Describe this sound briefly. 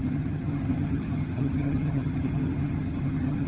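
Steady cabin drone of a Boeing 777-200 taxiing, heard from inside the cabin.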